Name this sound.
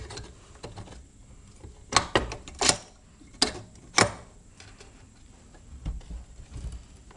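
hiss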